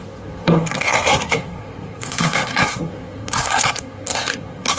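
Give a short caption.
Green chillies being crushed on a wooden chopping board with a round hand-held stone.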